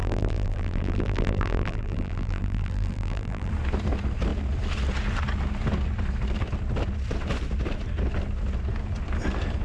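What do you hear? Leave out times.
Heavy wind buffeting the microphone during a fast run down a trail: a steady, loud low rumble with frequent short knocks and rattles throughout.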